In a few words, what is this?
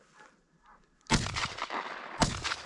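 shotgun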